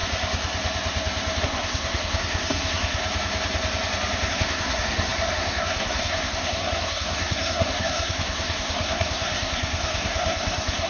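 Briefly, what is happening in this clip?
Sawmill band saw running steadily on its engine, with an even low pulsing and a steady whine over it, while a mahogany log is sawn into boards.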